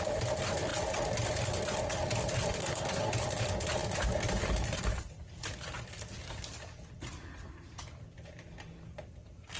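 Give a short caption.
A hand-spun paint-pouring turntable spinning fast.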